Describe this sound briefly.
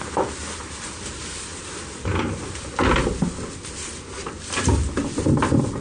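Goat kids moving in a wooden pen: several irregular knocks and thumps against the wooden boards.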